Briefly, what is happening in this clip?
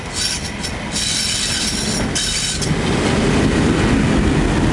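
Class 37 diesel locomotive approaching on the line.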